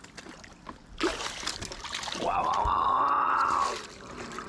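A hooked catfish thrashing in the shallows: a sharp splash about a second in, with water trickling and sloshing around the rocks. Midway a person lets out a drawn-out voiced sound lasting over a second.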